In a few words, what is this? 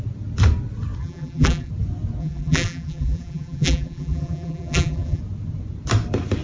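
slime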